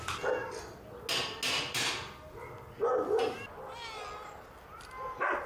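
Cats meowing: a string of short separate cries, the loudest three close together about a second and a half to one and a half seconds in.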